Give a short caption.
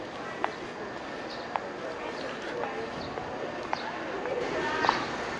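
Footsteps on brick paving.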